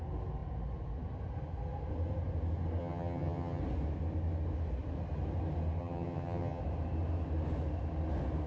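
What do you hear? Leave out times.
Hokushin Kyuko 7000-series electric train running on the Seishin-Yamate subway line, recorded aboard: a steady rumble of wheels and motors.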